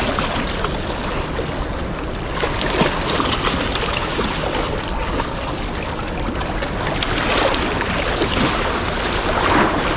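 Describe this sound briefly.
Steady rushing of water below a dam.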